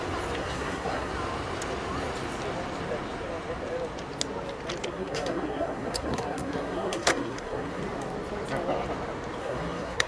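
Indistinct chatter of onlookers over a steady low rumble, with a few sharp clicks, one louder click about three-quarters of the way through.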